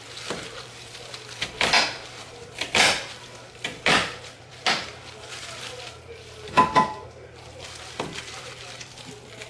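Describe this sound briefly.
Knife chopping onions, scallions and shallots on a cutting board.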